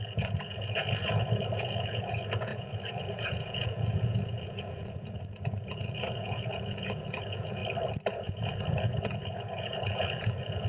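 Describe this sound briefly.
Wind and road rumble picked up by a camera mounted on the handlebars of a moving fixed-gear track bike, with frequent small knocks and rattles.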